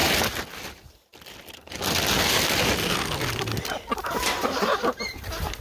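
Chickens clucking softly in a wire-mesh coop, broken by two loud rustling bursts, one at the start and one about one and a half seconds in.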